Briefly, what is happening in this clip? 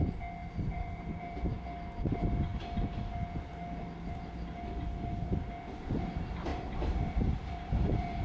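A Nishitetsu electric commuter train approaches and pulls in along the platform.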